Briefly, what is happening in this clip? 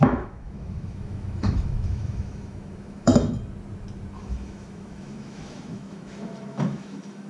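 A metal funnel and a mug knocked and set down on a wooden cutting board: four separate clanks with brief ringing.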